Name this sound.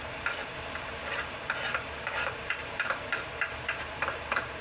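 spoon scraping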